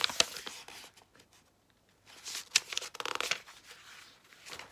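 Paperback book pages rustling as they are handled and turned, in two short bouts: one right at the start and one about halfway through.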